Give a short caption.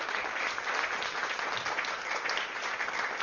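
Audience applauding.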